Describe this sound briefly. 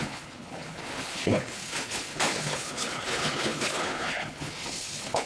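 Paper towel rustling as it wipes across a wooden tabletop, with several sharp knocks and clatters of cut carrot pieces being handled on the table.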